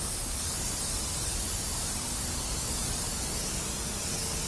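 Airbrush spraying paint: a steady, unbroken hiss of air and paint from the nozzle.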